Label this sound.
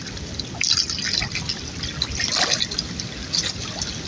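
lake ice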